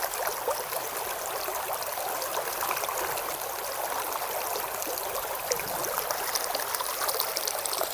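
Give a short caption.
Shallow stream running over stones, a steady babble of rippling water.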